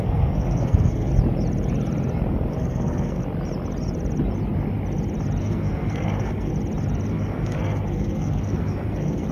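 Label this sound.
insect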